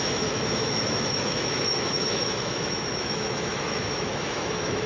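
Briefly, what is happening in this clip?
BNSF double-stack freight train rolling past, its diesel locomotives and wheels rumbling, with steady high-pitched flange squeal from wheels on the curve.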